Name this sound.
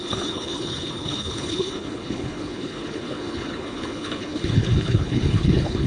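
underwater noise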